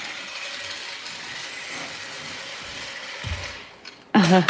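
Toy chainsaw running with a steady whirring buzz for about three and a half seconds, then a low thump; a brief voice near the end.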